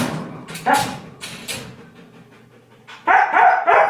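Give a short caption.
Siberian husky barking in short pitched calls.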